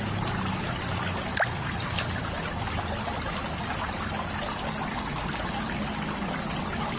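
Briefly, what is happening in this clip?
Tiered stone garden fountain: water trickling steadily down its bowls into the basin. One sharp click sounds late on.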